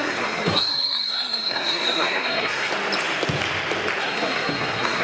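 Volleyball referee's whistle: one steady blast about a second in, lasting about a second, over continuous crowd and hall noise. Later come a few sharp knocks of the ball being struck.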